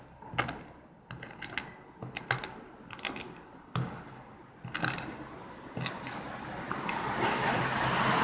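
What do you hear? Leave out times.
Metal spoon grinding crushed eggshell in a ceramic bowl: irregular clicks and taps of the spoon on the bowl and shell grit.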